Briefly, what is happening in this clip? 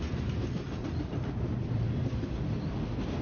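BNSF double-stack container train's well cars rolling past close by: the steel wheels on the rails make a loud, steady noise that stays even throughout.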